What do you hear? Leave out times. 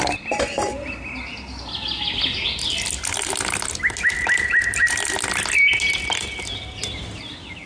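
Birds chirping in short calls several times, with scattered clicks and scrapes.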